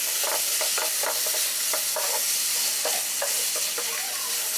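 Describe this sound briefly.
Onion-tomato masala frying in a nonstick pan: a steady sizzle with the scrape and tap of a spatula stirring.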